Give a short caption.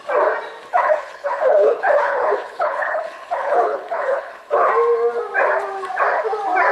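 Hunting dogs baying in the brush, typical of a pack giving tongue on wild boar.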